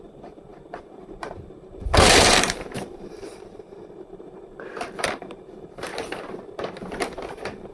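Brown paper bag crinkling and rustling as a black cat pounces into it and paws at it: one loud crumpling burst about two seconds in, then several shorter rustles.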